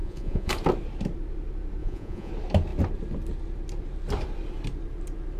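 Drawers of an RV kitchen cabinet being pulled open and pushed shut on metal slide runners, giving several sharp knocks over a steady low hum.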